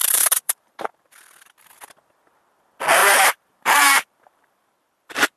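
Five short bursts of swishing noise, each about half a second, with dead silence between them: wood chips and dust being cleared off a freshly CNC-carved white oak sign.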